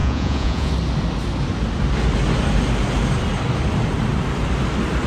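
Steady road traffic noise, an even hiss with a low rumble.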